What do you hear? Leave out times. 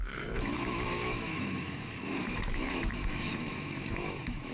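ATV (quad bike) engine running and revving, its pitch rising and falling.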